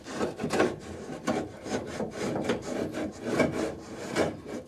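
A marking tool scratching along the edge of a truck's sheet-metal floor pan in a series of short, irregular strokes, marking out a line to be cut.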